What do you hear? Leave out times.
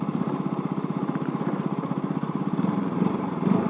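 KTM RC 200's single-cylinder engine running as the motorcycle is ridden at low speed.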